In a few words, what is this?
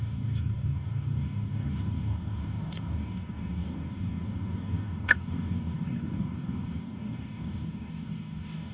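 pouring liquid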